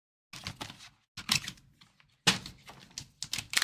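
Trading card packaging being opened by hand: several short bursts of rustling, crinkling and scraping as a box is opened and a foil pack is slit with a blade.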